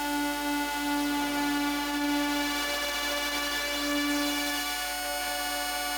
micro Elektrosluch 3+
Festival Bien urbain
Jérome Fino & Somaticae
5 June 2018, 16:00